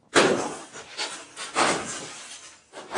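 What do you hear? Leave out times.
Polypropylene walking-stick shillelagh striking an old flat-screen computer monitor again and again, sharp cracking blows on its plastic case and screen.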